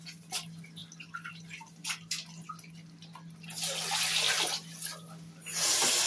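Kitchen tap water running in two bursts of about a second each, the second longer, while rice is being rinsed; faint scattered clicks come before.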